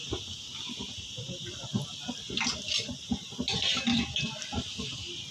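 Doughnuts deep-frying in hot oil, a steady sizzle, with a few sharp clicks of metal tongs against the pan between about two and a half and three and a half seconds in as they are turned.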